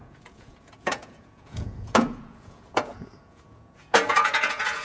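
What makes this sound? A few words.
hammer and chisel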